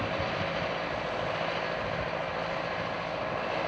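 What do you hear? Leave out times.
Claas Arion 410 tractor's four-cylinder diesel engine working steadily under load as it pulls a reversible plough through the ground.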